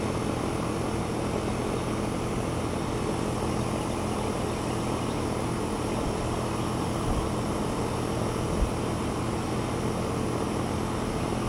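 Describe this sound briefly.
Outdoor air-conditioning condensing unit running with a steady hum, its refrigerant charge nearly gone through a leak.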